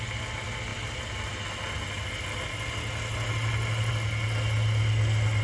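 Steady low electric hum with a faint hiss, from the motor of the rod-turning machine that holds the rod, growing a little louder about three and a half seconds in.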